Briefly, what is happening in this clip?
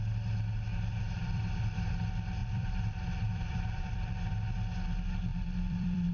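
Engine of a moving road vehicle running under way, with wind and road noise.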